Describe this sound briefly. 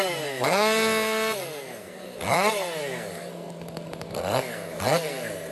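Stihl MS500i fuel-injected two-stroke chainsaw idling and being revved.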